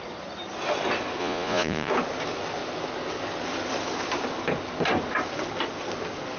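A few scattered wooden knocks and bumps of a door or cupboard being handled, the loudest about five seconds in.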